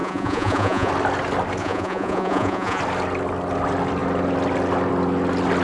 Ptasi Raj, Gdańsk, Poland - Grobla tama
Grobla mała tama